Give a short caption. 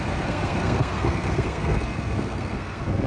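1962 John Deere 4010's six-cylinder diesel engine running.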